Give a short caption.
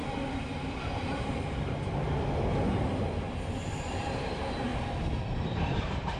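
A train passing at close range.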